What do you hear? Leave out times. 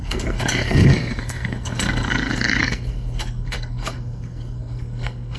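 Yorkie Biewer puppy growling in rough spells, with many sharp metal clicks from grooming scissors snipping close to its face.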